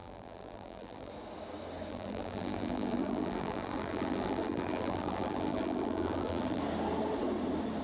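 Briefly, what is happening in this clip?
Diesel passenger train passing through the station.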